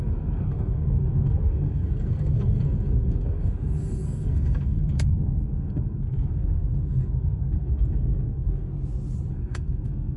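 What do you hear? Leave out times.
Steady low rumble of a car driving on a wet road, heard from inside the cabin, with a few faint clicks scattered through it.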